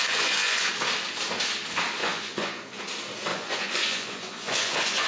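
Scattered light knocks, taps and rustles of kitchen items being handled, loudest in the first second and then fainter.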